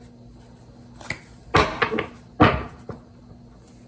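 Tarot cards striking a wooden desk: two sharp knocks a little under a second apart, with a few lighter taps around them.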